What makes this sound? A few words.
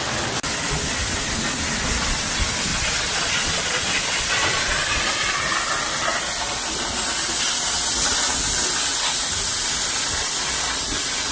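waterfall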